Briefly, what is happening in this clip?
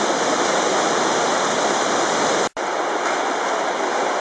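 Loud, steady rush of whitewater rapids, the stream pouring and foaming over rocks.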